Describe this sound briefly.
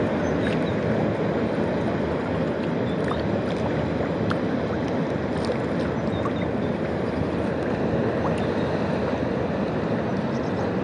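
Passing loaded inland container barge: a steady low rumble mixed with rushing water from its bow wave and wash, slowly fading.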